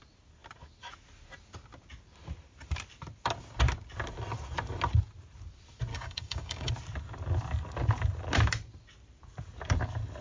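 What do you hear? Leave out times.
Manual die-cutting machine drawing a stack of cutting plates, a metal circle die and patterned paper through its rollers as the handle is cranked.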